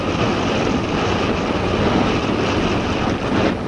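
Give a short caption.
Mountain bike riding down a wet, muddy forest trail: a steady rush of tyre noise and wind on the body-mounted camera's microphone. A few sharp knocks come from the bike over bumps.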